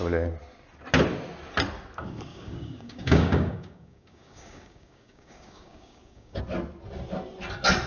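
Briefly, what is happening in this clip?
Sheet-metal roofing panel being folded and evened up by hand with hand seamers: irregular clanks and sharp taps of the tool on the metal, with scraping and rustling of the sheet between them.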